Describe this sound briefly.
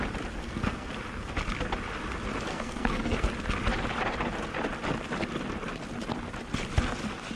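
Wind rushing over the bike-mounted camera's microphone during a fast mountain-bike descent, with the tyres crunching over rocky dirt and the bike rattling and knocking over the bumps.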